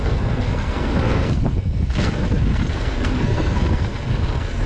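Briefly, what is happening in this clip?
Wind rushing over the microphone as a mountain bike rides a trail, with steady tyre rumble and scattered knocks and rattles from the bike over rough ground.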